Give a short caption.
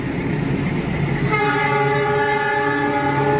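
A passenger train passing through on the near track.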